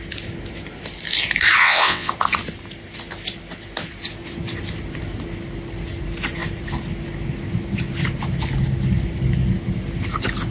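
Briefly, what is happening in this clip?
Clear glitter slime handled and stretched by hand: scattered small crackles and sticky squelches, with a few sharp clicks.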